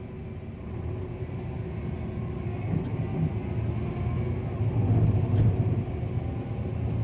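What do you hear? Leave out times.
Cummins ISL9 six-cylinder diesel and ZF six-speed automatic transmission of a 2010 NABI 40-foot suburban transit bus, heard from inside the bus as it drives.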